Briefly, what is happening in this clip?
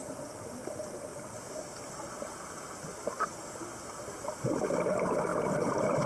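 Scuba diver breathing through a regulator underwater.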